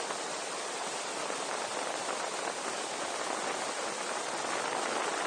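Steady rushing hiss of water spray and wake peeling off the hull of an aluminum boat running at speed.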